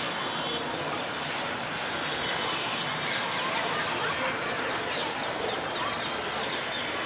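A huge flock of small birds calling all at once: a steady, dense chatter of many overlapping short chirps and whistles.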